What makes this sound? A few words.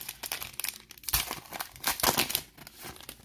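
card pack wrapper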